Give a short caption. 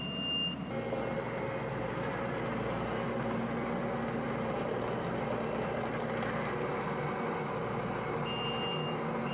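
Skid steer engine running steadily while it pushes dirt with a dozer blade.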